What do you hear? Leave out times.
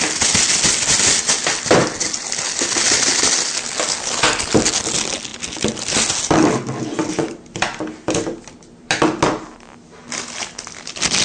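Plastic packaging crinkling and crumpling as it is handled and pulled off a laptop power cord.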